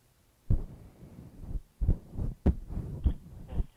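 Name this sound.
thumps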